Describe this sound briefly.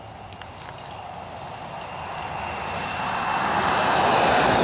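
A vehicle passes by.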